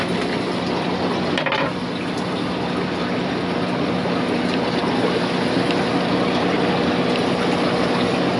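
Steady trickle and splash of running aquarium water with a low pump hum underneath; two light knocks about one and a half seconds in.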